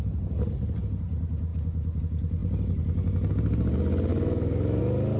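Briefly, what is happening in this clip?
Yamaha V-Max's V4 engine running under way.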